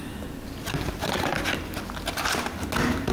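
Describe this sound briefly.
Packaging being handled: cardboard boxes and plastic shrink-wrap of fireworks shifted on a table, giving a few short crinkling rustles and a light knock.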